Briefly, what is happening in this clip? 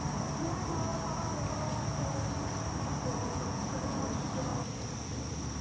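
Steady high-pitched chorus of crickets.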